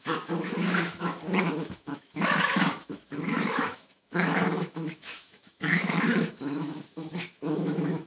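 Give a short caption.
Pets growling in rough play.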